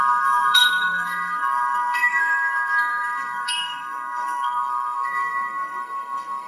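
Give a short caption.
Chimes ringing: light strikes repeat throughout and leave several long, overlapping ringing tones hanging.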